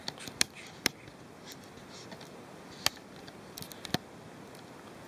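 A handful of sharp clicks and light knocks from a small camera tripod being unfolded and set up, with a faint steady hiss underneath.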